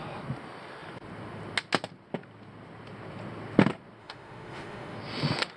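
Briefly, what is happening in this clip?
Hand tools clicking and knocking against metal as they are handled at the outboard's transom mounting bolts: about six sharp, irregular clicks.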